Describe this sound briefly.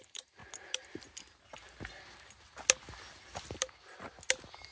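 Trekking poles and boots on a rooty, stony forest trail during an uphill hike.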